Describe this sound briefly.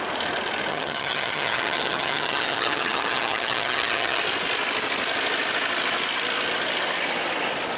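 Narrow-gauge diesel shunting locomotive (locotracteur) running as it hauls a rake of passenger coaches past, its engine and rolling wheels making a steady noise.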